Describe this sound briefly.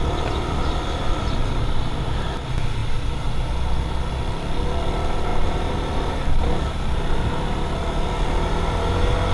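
Yamaha NMAX 155 scooter riding on the road.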